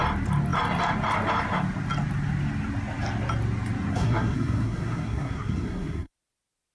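Wire whisk clinking and scraping against a ceramic bowl as it stirs a thick sauce of mayonnaise and chopped pickles, with quick runs of clicks over a steady low hum. The sound cuts off abruptly about five and a half seconds in.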